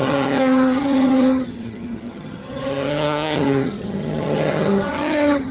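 Classic superbike racing motorcycles passing one after another at speed in three loud swells, each engine note dropping in pitch as the bike goes by, with a gear change in the middle pass.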